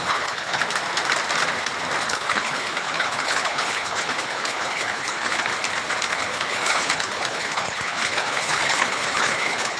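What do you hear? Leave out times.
Heavy rain mixed with hail pelting down, a steady loud hiss full of sharp ticks from hailstones striking.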